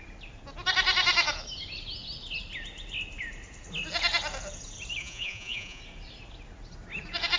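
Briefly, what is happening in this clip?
Small birds chirping and trilling.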